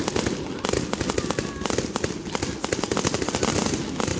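Aerial fireworks bursting in quick succession: a dense, unbroken run of sharp pops and crackles, many per second.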